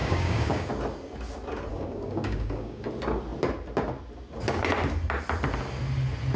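Table football in play: the ball cracks against the player figures and the table's walls in a string of sharp, irregular knocks, several in quick succession about four and a half seconds in.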